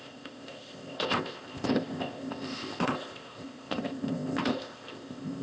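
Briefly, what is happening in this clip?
Fireworks going off.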